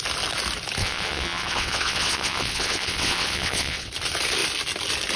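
Plastic packets of diamond-painting drills crinkling steadily as they are handled.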